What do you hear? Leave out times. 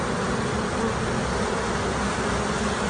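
A large swarm of honeybees humming steadily, a dense, even buzz of many bees, as the swarm walks across a sheet into its new hive.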